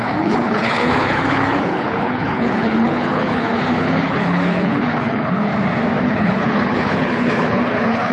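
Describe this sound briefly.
Drift cars' engines revving hard, the pitch rising and falling over and over as the cars slide through the corners in a tandem run.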